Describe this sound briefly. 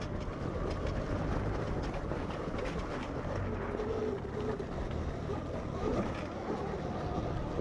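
Electric enduro motorcycle, a KTM 250 SX-F frame converted to a 12 kW MG160A electric motor, being ridden off-road.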